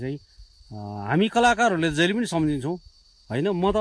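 Steady high-pitched drone of insects that carries on without a break, with a man's voice speaking over it at the very start and again for about two seconds in the middle.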